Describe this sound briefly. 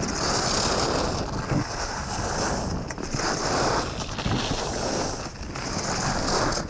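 Wind buffeting the action camera's microphone and Rossignol skis hissing and scraping over groomed snow on a fast descent.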